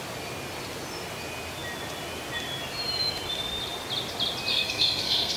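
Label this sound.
wild turkey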